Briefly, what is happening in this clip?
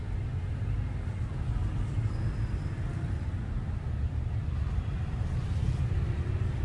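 Steady rumble of city street traffic, with a few brief high-pitched squeaks scattered through it.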